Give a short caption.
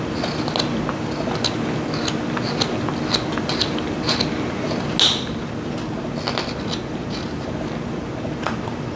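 Small carving knife slicing chips off a wooden figure: a string of faint short snicks and clicks.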